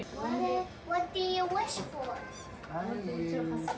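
A house cat meowing in a few short, wavering calls, one longer call about a second in, among low voices at a table.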